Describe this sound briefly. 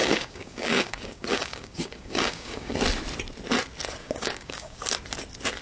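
A person biting into a giant homemade fried, battered chicken-breast nugget, picked up close by the microphone.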